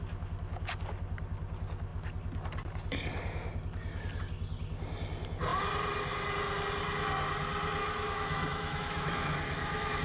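A Mule utility vehicle's engine idling with an even, steady pulse. A bit past halfway, a steady higher-pitched whine joins it and holds on.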